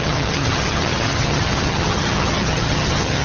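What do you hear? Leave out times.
Steady heavy rain falling on hard surfaces.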